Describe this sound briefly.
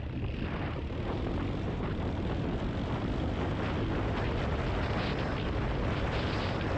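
Dirt bike engine running steadily under way, heard from a helmet-mounted camera and mixed with wind rumble on the microphone.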